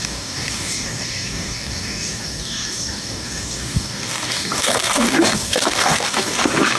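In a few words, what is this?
fish splashing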